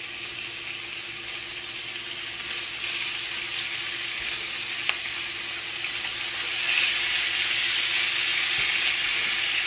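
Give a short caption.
Sliced bacon sizzling in a hot cast-iron skillet.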